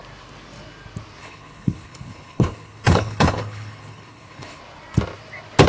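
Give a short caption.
Meat cleaver chopping a catfish on a thick round wooden chopping block: sharp chops in three groups of two to four, about nine in all.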